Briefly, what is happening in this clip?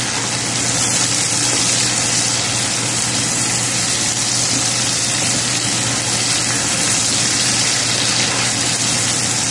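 Diced onion, green chili and tomato sizzling steadily in melted butter in a frying pan, stirred with a wooden spatula.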